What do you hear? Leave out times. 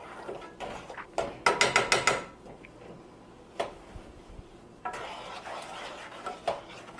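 Wooden spoon stirring butter, sugar and milk in a metal pot, scraping and rubbing against the pot's sides and bottom.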